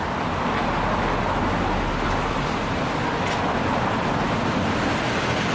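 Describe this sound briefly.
Road traffic passing close by.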